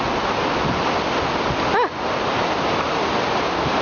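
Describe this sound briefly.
Steady rushing of a large waterfall, mixed with wind noise on the microphone.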